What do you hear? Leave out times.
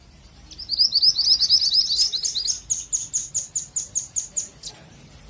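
A small songbird calling in bouts of rapid, high, sharp chips.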